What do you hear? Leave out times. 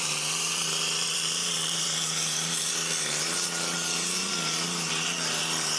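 Modified John Deere pulling tractor's engine running flat out under heavy load as it drags a weight-transfer sled. The pitch holds high and steady.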